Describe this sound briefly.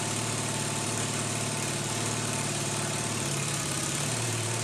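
1974 Case 646 garden tractor's engine being started: two knocks.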